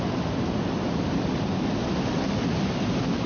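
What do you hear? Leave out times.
A steady rush of river water pouring down a wooden chute into a round wooden washing tub and churning there into white foam: the water-powered tub that washes blankets without detergent.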